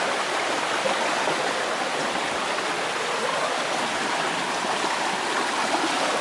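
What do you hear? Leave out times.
A small rocky creek running over stones: a steady, even rush of flowing water.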